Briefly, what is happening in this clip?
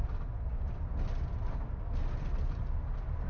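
Car driving along a city street: a steady low rumble of tyres and engine, with many short sharp clicks and knocks scattered throughout.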